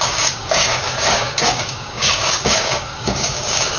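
Baking paper under a sheet of puff pastry rustling and crinkling in short, irregular crackles as it is pressed into a cake tin.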